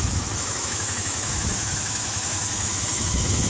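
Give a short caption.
Motorcycle coasting downhill with its engine switched off: wind buffeting the microphone and tyre rumble on the road, with a vehicle engine running nearby.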